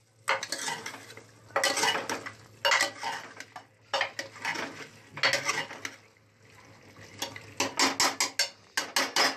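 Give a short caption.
A steel ladle scraping and clanking against an aluminium cooking pot as mutton curry is stirred with freshly added ginger-garlic paste. It comes in bursts of rapid clatter.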